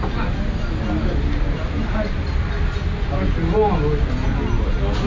宜蘭中山公園, Luodong Township - in the park
in the park, A group of old people playing cards, Binaural recordings, Sony PCM D100+ Soundman OKM II